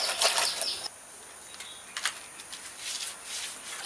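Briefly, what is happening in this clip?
Water splashing and sloshing as cabbage leaves are washed by hand in a stainless steel bowl.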